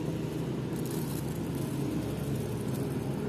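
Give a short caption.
Steady low engine rumble, with a few brief clicks and short rustles over it.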